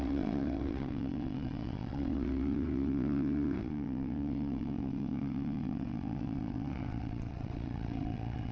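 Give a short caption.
Dirt bike engine running under load on a trail ride, its pitch rising and falling again and again as the rider works the throttle and gears.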